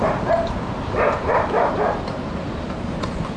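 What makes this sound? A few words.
dog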